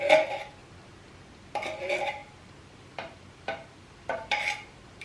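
A metal knife clinking and scraping against the rim and inside of an opened tin can as coconut milk is scraped out, in a string of short separate strokes, some with a brief metallic ring.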